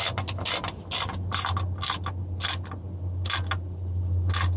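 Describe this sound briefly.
Hand ratchet clicking in quick runs as bolts are wound in by hand, over a steady low hum.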